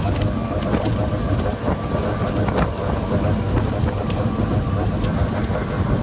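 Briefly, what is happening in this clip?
Mercury Racing 300XS outboard, a two-stroke V6, running steadily at wide-open throttle at about 67 mph. Heavy wind on the microphone, with the hull knocking through tight chop.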